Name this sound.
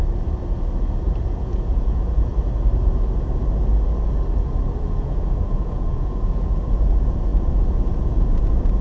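car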